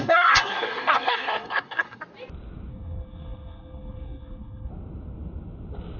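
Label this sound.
voices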